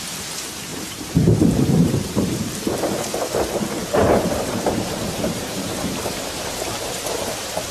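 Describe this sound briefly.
Thunderstorm.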